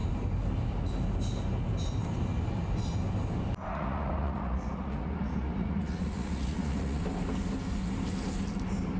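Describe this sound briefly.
Steady low rumble of a Shinkansen Nozomi bullet train running at speed, heard from inside its lavatory.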